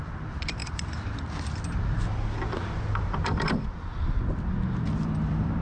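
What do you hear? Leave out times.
Metal hooks and buckles of ratchet straps clinking as the straps are handled.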